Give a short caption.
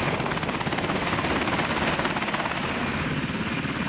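UH-60 Black Hawk helicopter running at close range while flying low, its twin turboshaft engines and main rotor making a loud, steady noise mixed with the rush of its rotor downwash.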